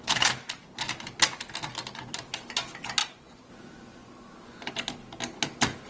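Screwdriver tightening the mounting screws of a CPU cooler: irregular runs of small sharp clicks of metal on metal and plastic, in two bursts with a short quieter pause between.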